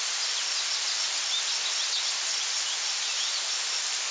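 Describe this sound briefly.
Forest ambience: a continuous high-pitched insect drone, crickets or similar, over a soft steady hiss, with faint scattered bird chirps now and then.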